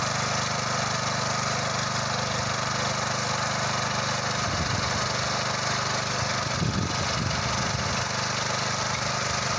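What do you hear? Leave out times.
Small petrol engine of a walk-behind fodder reaper running steadily as the reaper works through dry grass, with the crackle of dry stems at the cutter bar.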